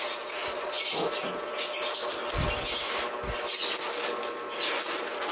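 Clear plastic bag crinkling in repeated bursts as it is handled and pulled off a boxed battery charger, with a couple of dull low thumps about two and a half seconds in.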